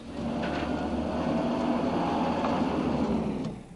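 A car's engine running as the car drives slowly up to the camera and stops, the sound cutting off abruptly a little before the end.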